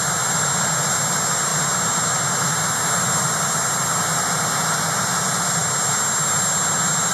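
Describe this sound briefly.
Sikorsky S-61N helicopter's twin turboshaft engines running steadily with a high turbine whine.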